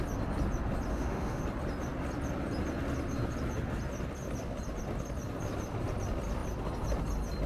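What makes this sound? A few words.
traffic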